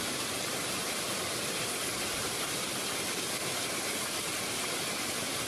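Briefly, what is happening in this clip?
Steady, even outdoor hiss of wind and rippling river water along a rocky shore, with no distinct sounds standing out.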